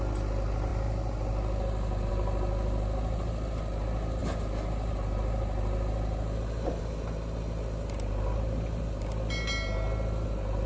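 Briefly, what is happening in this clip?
Heavy diesel engines idling steadily: a JCB backhoe loader with a Swaraj tractor beside it, a deep rumble with a constant hum.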